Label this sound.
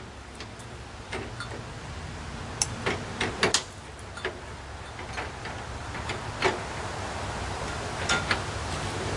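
hand tool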